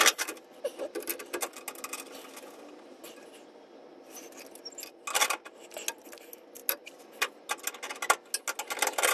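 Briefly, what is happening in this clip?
Hand tools scraping and rubbing on parts, with scattered clicks and knocks.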